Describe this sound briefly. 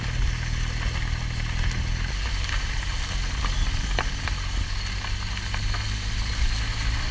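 A car driving on a gravel dirt road: a steady engine hum under tyre and wind hiss, with a few faint clicks.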